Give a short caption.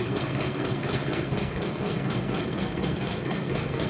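Homemade magnetic crank engine running steadily, its small 24 V electric motor spinning the crankshaft and flywheel discs. It makes a fast, even mechanical rattle over a steady low hum.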